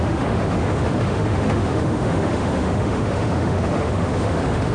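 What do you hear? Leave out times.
Heavy wind buffeting the phone's microphone as the bicycle rides along at speed, a steady low rushing roar.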